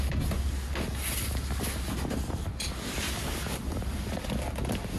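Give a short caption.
Jackknife sofa with vinyl cushions being folded down flat into a bed.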